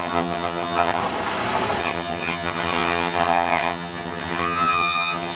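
Busy outdoor exhibition ambience: a steady hubbub of background noise and distant crowd chatter, with a short whistle-like tone about four and a half seconds in.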